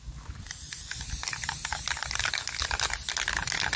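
Aerosol spray-paint can spraying with a faint steady hiss, mixed with quick rattling clicks of the can's mixing ball.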